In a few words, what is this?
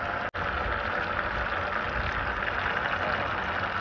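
simmering curry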